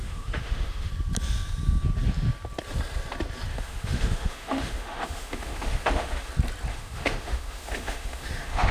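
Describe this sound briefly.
Ibis Mojo HDR 650 mountain bike descending a dirt singletrack: a constant low rumble of wind and trail noise on a chest-mounted camera, broken by frequent rattles and knocks from the bike over roots and ruts.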